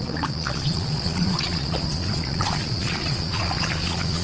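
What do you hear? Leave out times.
Water sloshing and splashing.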